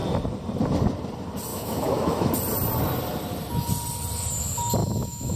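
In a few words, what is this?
level crossing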